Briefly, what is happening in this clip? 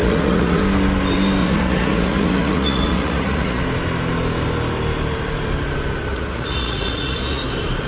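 Bajaj Pulsar RS200's single-cylinder engine running under way in slow traffic.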